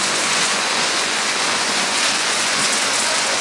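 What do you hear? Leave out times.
Water splashing and churning steadily in a concrete fish tank as salmon thrash and a landing net is swept through it.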